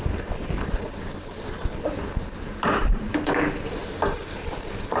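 Wooden spatula stirring and scraping sugar syrup bubbling in a nonstick frying pan as it cooks down into caramel, with a couple of sharper knocks about two and a half seconds in.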